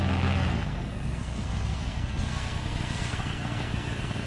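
Paramotor engine and propeller running, louder for about the first second, then throttled back and running on steadily at a lower level as the pilot touches down.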